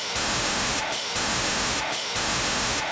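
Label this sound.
static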